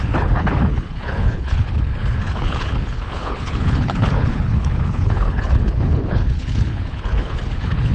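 Mountain bike descending a dirt singletrack: wind buffeting the camera microphone over the rumble of the tyres on dirt, with frequent small knocks and rattles from the bike.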